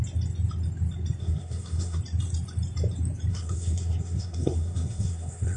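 Excursion boat's engine running steadily under way, a low drone.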